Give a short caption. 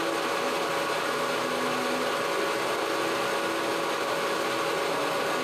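Whacheon WL460 centre lathe running under power, its chuck spinning as the carriage feeds along for a test cut: a steady whir with a constant whine.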